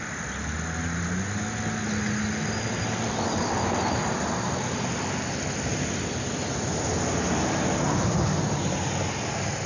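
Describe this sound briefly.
Road traffic passing.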